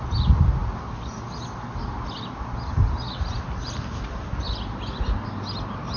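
Small birds chirping repeatedly in short high notes, over a steady background hiss, with a few dull low knocks about half a second and three seconds in.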